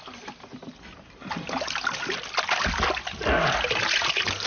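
A landing net sweeping through shallow water and lifted out, water splashing and streaming off the mesh, starting about one and a half seconds in, with a dull knock near the middle.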